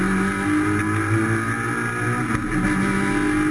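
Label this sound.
car engine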